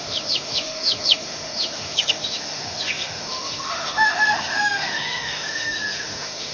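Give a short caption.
Chickens pecking grain from an aluminium colander, their beaks ticking rapidly against the metal, with occasional clucks.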